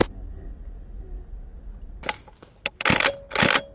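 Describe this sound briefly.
Airsoft gun shots.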